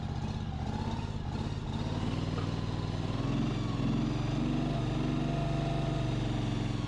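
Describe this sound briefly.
Shed Mule shed mover's engine running steadily as the machine drives.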